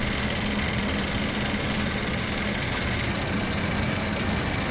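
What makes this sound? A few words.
machine hum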